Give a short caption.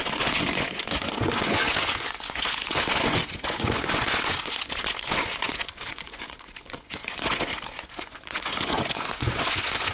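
Plastic wrappers on trading-card boxes being torn open and crinkled by hand, in irregular bursts.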